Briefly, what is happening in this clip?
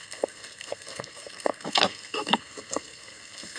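Hand squelching through thick, wet spice marinade, kneading it in a wooden bowl and rubbing it onto a raw leg of mutton: irregular sticky squishes and small smacks.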